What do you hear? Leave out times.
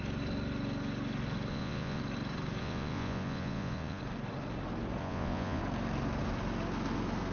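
A small engine running steadily at an even speed, with no revving.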